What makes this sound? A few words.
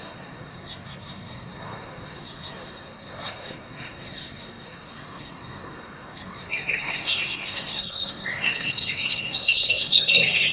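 birds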